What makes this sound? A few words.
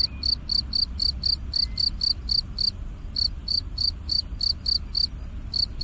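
cricket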